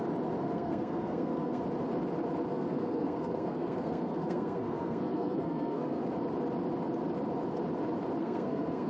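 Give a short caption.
Steady in-flight cabin noise of an Airbus A320-family jet airliner heard at a window seat: the even rush of engines and airflow, with a constant hum-like tone running through it.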